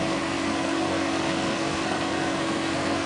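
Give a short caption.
Heavy diesel engines of a concrete boom pump truck and a ready-mix truck running steadily.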